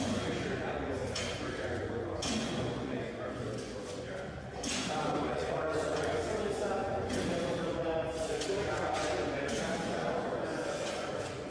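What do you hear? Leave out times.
Indistinct voices echoing in a large gym hall, broken by a few short clanks from a loaded barbell's plates as the lifter cleans it.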